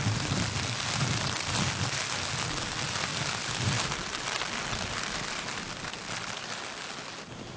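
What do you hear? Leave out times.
Heavy rain pouring on a tent, with low rumbles of thunder and gusts.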